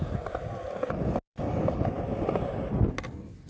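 Skateboard wheels rolling over concrete with scattered small clicks, the sound dropping out for an instant near halfway. About three-quarters through comes a single sharp clack as the board's tail is popped for a flip trick, then the rolling fades.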